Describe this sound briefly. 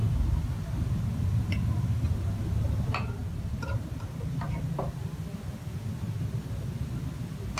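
A metal ladle clinks and scrapes against a steel wok and a china plate as stir-fried food is served out: several separate sharp clinks, some ringing briefly. A steady low rumble runs underneath.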